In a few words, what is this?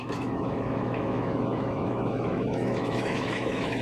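brush on coil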